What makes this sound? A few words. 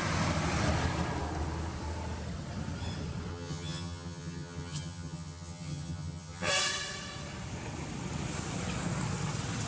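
traffic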